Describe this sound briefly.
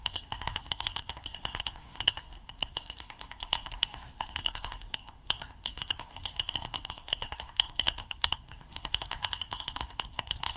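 Continuous two-handed typing on a DIY split mechanical keyboard built into plastic box lids: a dense run of key clicks and keystrokes with a few short pauses.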